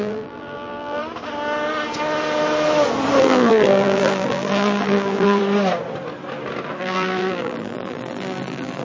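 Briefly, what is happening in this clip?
Ford Fiesta WRC rally car's turbocharged 1.6-litre four-cylinder engine at full throttle in several passes, its note climbing and dropping again and again with gear changes.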